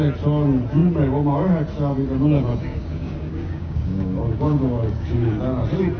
Soundscapes > Other
Wildcards Drag Race 2025
Audix, Drag, Measurement, Microphone, Race, TM1, Wildcards